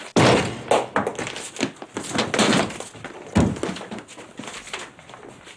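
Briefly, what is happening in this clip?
A door being forced open.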